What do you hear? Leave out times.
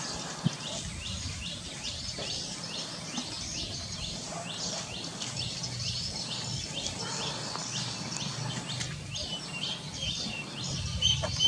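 Small birds chirping in quick repeated calls over a steady low outdoor hum.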